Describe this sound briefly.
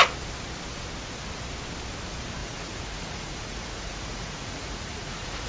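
Handling noises on a work table: scattered soft clicks and rustles over a low steady hiss.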